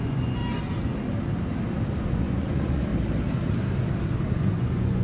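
Steady low rumble of heavy jammed city traffic, with bus, car and motorbike engines running.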